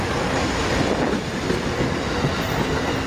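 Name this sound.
train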